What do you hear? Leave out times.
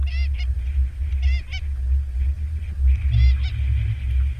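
Canada goose honks: a few scattered honks.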